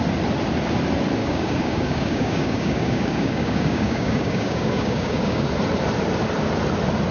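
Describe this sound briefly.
Mountain stream rushing over rocks and small cascades: a steady, even rush of water that doesn't change.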